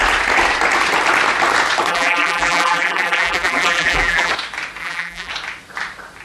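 Audience applauding, the clapping thinning out about four and a half seconds in to a few scattered claps.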